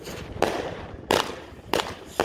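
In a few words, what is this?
fireworks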